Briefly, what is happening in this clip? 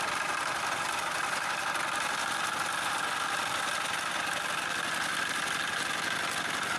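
Old Kubota single-cylinder diesel engine on a walk-behind hand tractor, running steadily under load as the tractor's cage wheels level a flooded rice paddy.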